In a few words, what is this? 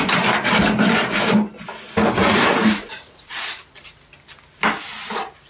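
hand plane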